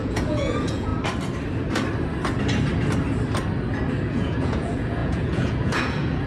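Metal plates of a gym weight-stack machine clanking as it is worked in rows: short sharp knocks at irregular intervals, the loudest about five and a half seconds in, over a steady rumble of gym background noise.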